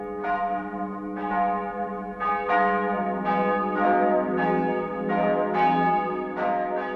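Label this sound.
church bell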